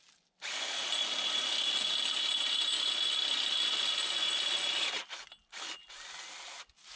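Handheld power tool running with a steady whine for about four and a half seconds, then started and stopped in three short bursts.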